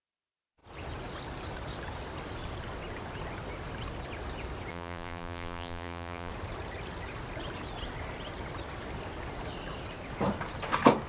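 Rural outdoor ambience starting about half a second in: a steady background hiss with birds chirping briefly now and then. Near the end, a few sharp clicks and knocks.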